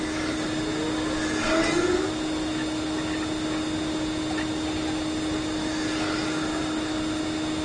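Steady hiss with a constant hum, unchanging throughout, and a few faint short chirps about two seconds in.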